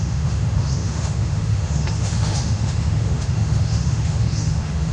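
Short, high-pitched rising squeaks or chirps, one every second or so, over a steady low rumble.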